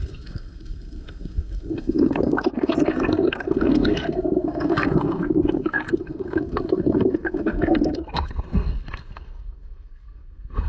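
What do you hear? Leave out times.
Underwater sound picked up by a diver's camera: a faint hiss with scattered clicks and knocks.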